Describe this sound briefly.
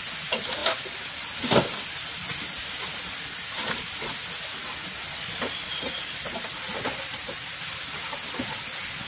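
Steady chorus of insects trilling, a continuous high-pitched drone.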